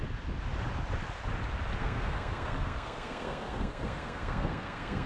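Waves breaking and washing on a rocky lakeshore in a strong wind, with gusts buffeting the microphone as an uneven low rumble under a steady wash of water noise.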